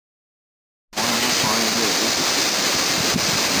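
Silence, then about a second in a steady outdoor rushing noise, the wind-and-water ambience of a river bar, begins and carries on. A single click comes near the end, just before a man's voice.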